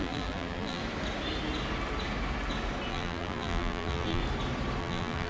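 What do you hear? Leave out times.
Distant helicopter flying overhead: a steady rumble of rotor and engine with a faint regular beat.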